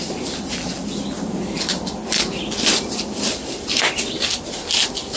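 Hands working and pressing potting soil into a pot around a young tree's roots: a scatter of short gritty rustles and scrapes, the sharpest about three and a half seconds in.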